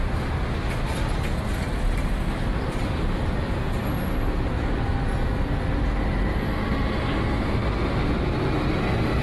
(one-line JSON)
{"title": "Lane, Sec., Heping E. Rd. - Walking in a alley", "date": "2015-06-28 18:08:00", "description": "Walking in a small alley, Traffic Sound, Hot weather, Air conditioning, sound", "latitude": "25.02", "longitude": "121.54", "altitude": "23", "timezone": "Asia/Taipei"}